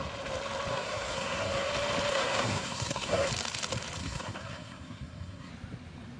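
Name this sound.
RC boat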